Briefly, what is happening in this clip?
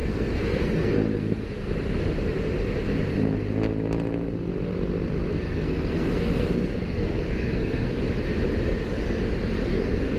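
City street traffic: car and motorcycle engines running close by over a steady low rumble.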